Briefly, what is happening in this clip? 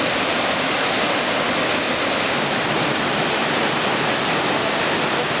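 Waterfall: a tall cascade of water plunging down a rock face, a steady, unbroken rush.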